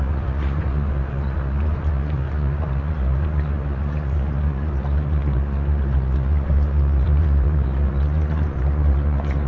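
Steady low hum of a boat motor over a constant wash of water noise, with a few faint ticks.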